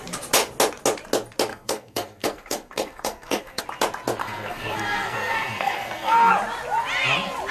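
A run of rapid hand claps close to the microphone, about five a second for nearly four seconds, loudest at first and fading. After them come raised voices of spectators shouting and cheering.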